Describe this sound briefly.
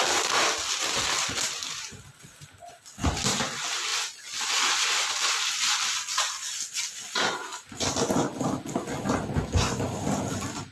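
Irregular bursts of crinkling and rustling from a coil of plastic-coated aluminium wire being unwrapped and handled.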